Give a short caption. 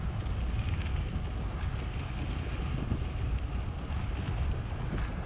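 Wind buffeting the microphone in a steady low rumble while riding an electric mountain bike, with a few sharp knocks and rattles from the bike going over the ground.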